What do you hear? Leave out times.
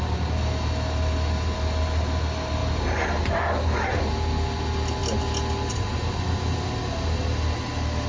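NEVA NBS 200 CNC band saw profile grinder running with water coolant, a steady low hum throughout.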